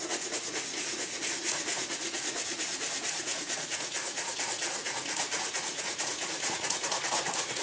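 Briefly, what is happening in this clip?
Rubber bristles of a suede brush scrubbing suede cowboy-boot leather in quick, even back-and-forth strokes, agitating the nap to work out hard dirt deposits.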